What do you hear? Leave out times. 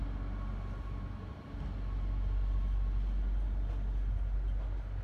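Double-deck regional electric train coming into the station.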